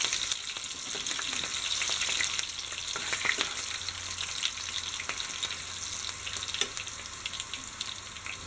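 Sliced green chillies sizzling in hot coconut oil in a pan, stirred now and then while they fry until blistered. A steady hiss with scattered crackles and pops.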